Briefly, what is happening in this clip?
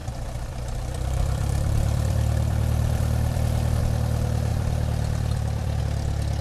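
Airplane engine running steadily at low power as the aircraft taxis, a low pitched drone.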